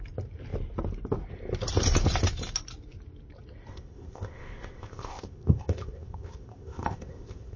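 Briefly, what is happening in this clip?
Wolfdog chewing and biting on a cod skin treat, with scattered short crunches and crackles.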